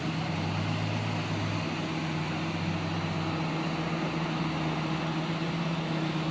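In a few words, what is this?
engine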